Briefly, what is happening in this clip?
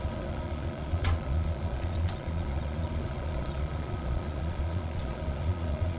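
Combustion fan of a Char-Griller 980 gravity-fed charcoal smoker running steadily as the grill heats toward its 400-degree set point: a hum over a low rumble.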